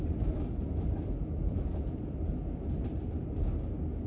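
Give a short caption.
A bus on the move: a steady low rumble of engine and road noise.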